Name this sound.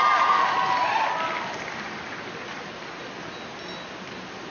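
crowd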